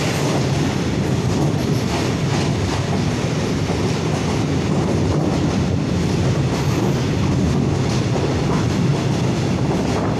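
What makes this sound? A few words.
freight train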